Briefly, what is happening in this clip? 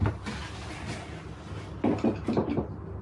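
Curtain panel being slid and bunched along a curtain rod: soft fabric rustles and light knocks.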